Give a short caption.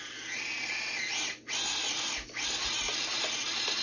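Axial SCX24 Deadbolt micro RC crawler's electric motor and gearbox whining under throttle as it climbs, in bursts.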